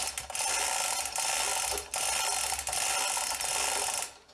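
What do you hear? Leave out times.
Chain hoist being worked, its chain rattling in bursts: a short one.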